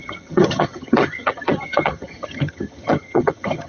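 Footsteps of several people walking on a wooden plank boardwalk: irregular hollow knocks, two to four a second. A steady high insect drone runs underneath.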